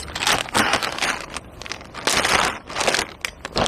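Clear plastic zip-lock bag of groundbait crinkling and rustling in irregular bursts as it is handled.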